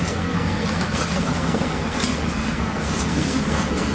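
Desktop PC running as it boots, its fans and CPU cooler giving a steady low hum with a faint hiss, and a few faint ticks.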